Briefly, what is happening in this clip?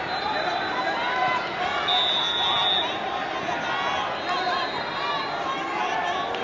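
Crowd babble in a large arena: many overlapping voices of spectators and coaches around the wrestling mats, at a steady moderate level.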